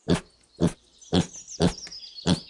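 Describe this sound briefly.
Domestic pigs grunting. First come two longer, pitched grunts.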